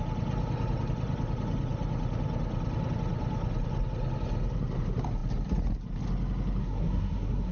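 A motorcycle engine running steadily, with a brief dip in level about six seconds in.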